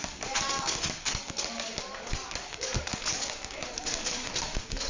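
Airsoft guns firing: a dense, irregular run of sharp snapping pops, several a second.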